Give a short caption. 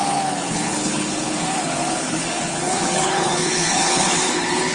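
A group of radio-controlled 3D aerobatic planes hovering together, their engines and propellers running at once in an overlapping drone. The pitches keep rising and falling in short swells as the pilots work the throttles to hold the hover.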